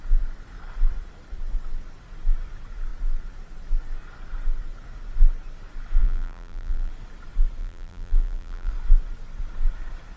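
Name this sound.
microphone noise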